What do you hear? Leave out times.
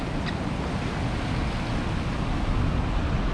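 Princess F70 motor yacht under way at low speed: a steady low rumble from its engines and water moving along the hull, with wind on the microphone.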